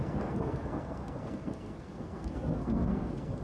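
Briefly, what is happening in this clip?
A thunderstorm.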